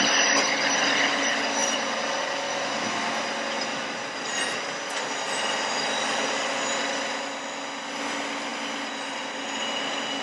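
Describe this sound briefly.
Bucket truck running with its PTO engaged, its hydraulic system giving a steady whine as the aerial boom raises.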